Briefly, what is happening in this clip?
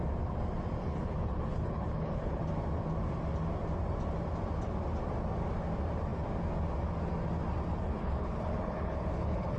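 Singapore MRT train running at steady speed, heard inside the carriage: a continuous rumble of steel wheels on the rails with a steady hum over it.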